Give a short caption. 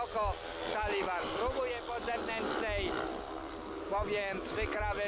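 Speedway motorcycles racing, their 500 cc single-cylinder methanol engines rising and falling in pitch over and over as the riders throttle along the straights and slide through the bends.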